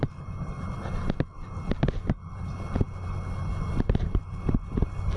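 Stylus tapping and scraping on a tablet screen while handwriting: irregular sharp clicks several times a second, over a steady low rumble from the microphone.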